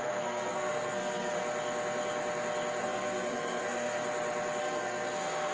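Steady electrical hum over hiss: several fixed tones that hold unchanged throughout, with no other events.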